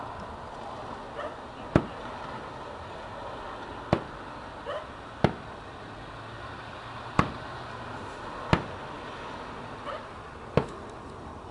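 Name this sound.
fireworks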